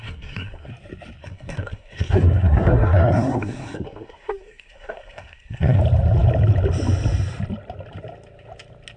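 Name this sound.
diver bubbles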